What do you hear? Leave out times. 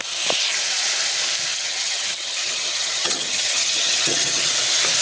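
Chicken pieces and freshly added ground spice masala sizzling loudly in hot oil in an aluminium kadai, a steady frying hiss.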